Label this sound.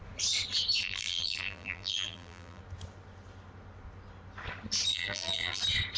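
bird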